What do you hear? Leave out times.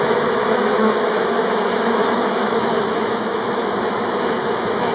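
Many honeybees buzzing together in a steady, unbroken hum around an opened hive whose comb is exposed and being smoked for the honey harvest.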